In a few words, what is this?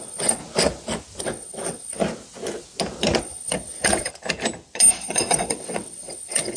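ratchet wrench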